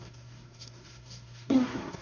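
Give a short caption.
Scissors cutting through craft felt: a few faint, scattered snips over a low steady hum.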